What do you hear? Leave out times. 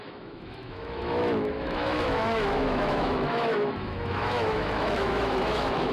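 A Land Rover Defender's engine under hard acceleration, its pitch climbing repeatedly and dropping back at each gear change, over loud road and wind noise.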